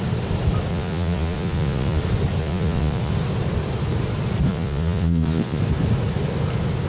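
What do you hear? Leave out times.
Wind buffeting the microphone: a steady low rumble with irregular gusty bumps.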